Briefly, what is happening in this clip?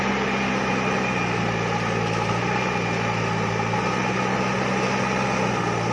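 JCB backhoe loader's diesel engine running under load as the front bucket pushes soil.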